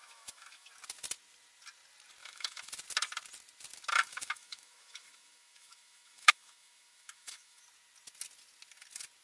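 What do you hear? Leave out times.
Fast-forwarded clatter of hand assembly of a sheet-steel blast cabinet: quick clinks and rattles of bolts, nuts and small hardware against the metal panels, with scattered sharp clicks and knocks. The sped-up sound is thin and high, with hardly any low end.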